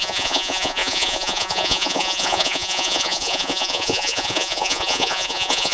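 Water running from a water heater's drain valve into a plastic bucket, a steady splashing stream. The flow is slowed because the drain pipe and valve are gunked up with sediment from the tank.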